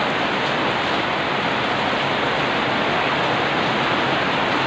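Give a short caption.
Heavy rain pouring steadily, an even hiss with no single drops or thunder standing out.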